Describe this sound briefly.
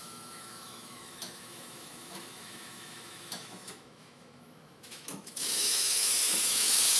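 Faema E71 espresso machine's steam wand opened.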